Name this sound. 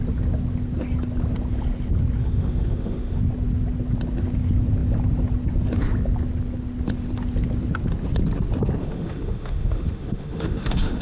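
wind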